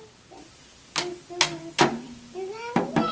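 A child striking a toy drum kit with sticks: three quick hits about a second in, then two more near the end. A child's voice sounds briefly near the start and again just before the last two hits.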